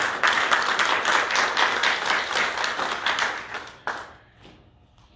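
A congregation applauding. The clapping dies away about four seconds in, with one last single clap.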